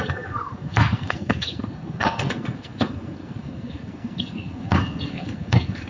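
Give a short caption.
Basketball on a concrete court.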